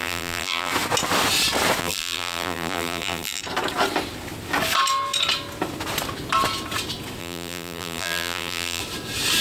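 Mr. Heater Buddy portable propane heater being handled while he tries to light it: irregular sharp clicks and light metallic clinks, a few of them ringing briefly.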